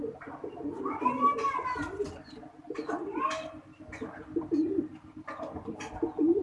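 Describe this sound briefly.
King pigeons cooing again and again in low calls.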